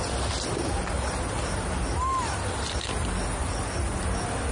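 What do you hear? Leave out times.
Steady high-pitched insect buzzing under a low rumble.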